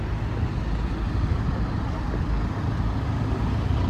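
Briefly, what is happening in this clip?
Road traffic on a city street: the rumble of vehicle engines and tyres, slowly growing louder.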